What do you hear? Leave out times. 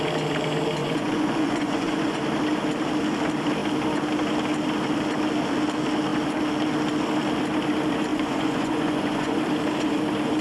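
Steam traction engine driving a threshing drum through a long flat belt: steady machinery running with a hum of several tones.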